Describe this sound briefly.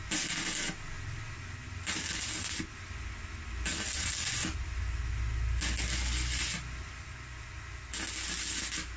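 Welding arc of a Megatec mini inverter stick welder burning a 3.2 mm electrode at a fairly high current setting, struck again and again.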